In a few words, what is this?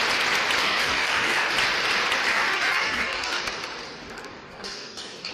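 audience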